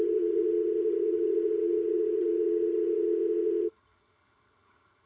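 Telephone dial tone on a line that has just been cut off: two steady tones held together, stopping suddenly about four seconds in.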